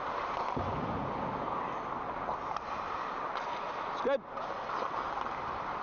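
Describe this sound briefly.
On-ice sound of a recreational ice hockey game from a skating referee's helmet camera: a steady rush of skate blades on the ice, with players' voices.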